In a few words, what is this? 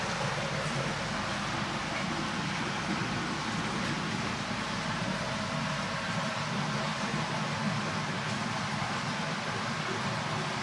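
background noise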